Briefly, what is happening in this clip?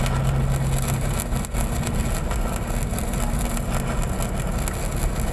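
Electric arc welding on a large steel pipe joint: the arc crackles and hisses steadily over a steady low engine hum.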